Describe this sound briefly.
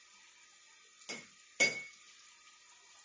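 Chopped onions sizzling faintly in hot oil in a pot.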